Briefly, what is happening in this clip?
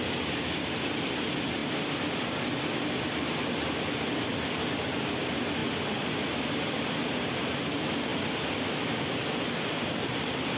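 Rice mill machinery running: a loud, steady, unbroken drone of the mill's motors and machines.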